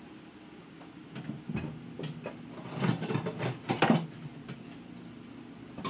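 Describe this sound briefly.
Kitchen clatter: scattered knocks and clinks of pans and utensils.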